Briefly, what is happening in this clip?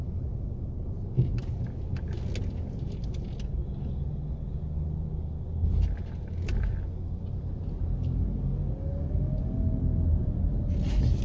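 Low, steady rumble of a car's engine and tyres heard from inside the cabin as it creeps forward at low speed, with a few faint clicks.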